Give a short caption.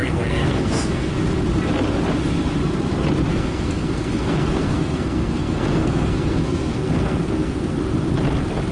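Cabin noise of a car driving on a wet highway in the rain: a steady low rumble of tyres and wind, with rain ticking on the windshield and the wiper sweeping.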